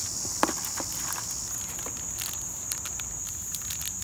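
Insects chirring outdoors as a steady high-pitched drone, with light rustles and clicks of plastic lure packaging being handled in a cardboard box. A sharp knock about half a second in is the loudest sound.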